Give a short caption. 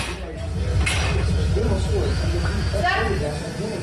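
Loaded barbell and plates clinking on a bench press as the bar is unracked and handled, with a few sharp metallic clinks among voices calling out.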